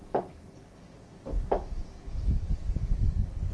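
A few light clicks or knocks, then a low, uneven rumble starting about one and a half seconds in: handling noise from equipment being fiddled with during a technical problem.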